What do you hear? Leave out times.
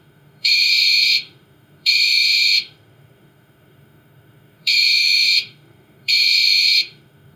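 System Sensor SpectrAlert Advance P2R fire-alarm horn sounding loud, high-pitched beeps in groups of three with a pause between groups, the temporal Code 3 evacuation pattern.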